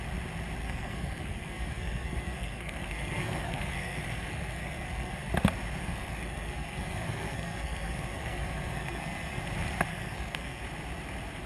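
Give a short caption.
Steady wind rush on a skydiver's camera microphone during a parachute descent.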